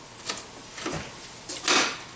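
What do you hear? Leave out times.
Scattered light clicks and taps of a replacement TV circuit board being lined up with the mounting slots on the TV's metal back panel and slid in.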